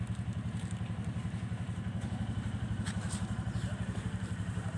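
An engine idling steadily, a low even beat of about nine pulses a second.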